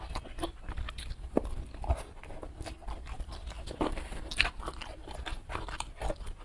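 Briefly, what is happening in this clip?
Close-miked chewing of hand-fed mouthfuls of rice with leunca berries and fried salted fish, with frequent irregular crunches and wet mouth sounds.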